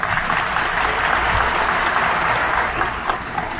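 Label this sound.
applause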